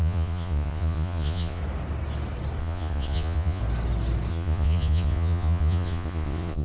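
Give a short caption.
Chickens clucking over a steady low mechanical hum.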